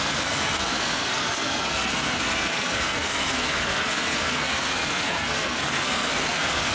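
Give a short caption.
Steady rain falling, an even hiss with no pauses.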